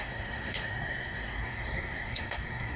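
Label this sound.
frying oil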